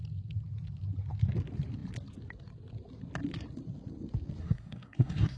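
Muffled underwater sound picked up by a camera held under the sea: a steady low rumble of water moving over the camera housing, with scattered clicks and two louder knocks about four and a half seconds in.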